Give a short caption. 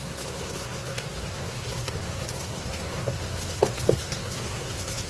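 Hail falling.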